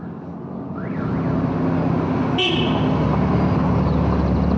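A car driving past, its engine and tyre noise swelling about a second in, with one short, sharp, loud sound about halfway through.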